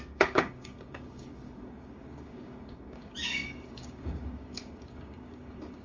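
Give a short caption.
Stainless steel dishes clinking.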